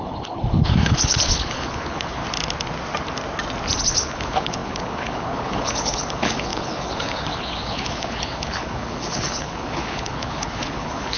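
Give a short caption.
Small birds chirping repeatedly in short high calls over steady outdoor background noise.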